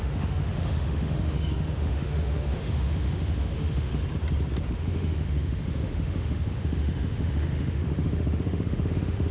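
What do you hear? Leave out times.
Yamaha 125Z with a swapped-in Kawasaki Ninja R 150 cc two-stroke single engine running steadily at low revs.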